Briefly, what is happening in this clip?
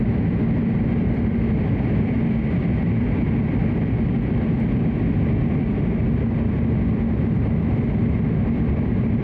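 Hokuriku Shinkansen train heard from inside the passenger car while running between stations: a steady, unbroken rumble with a constant low hum.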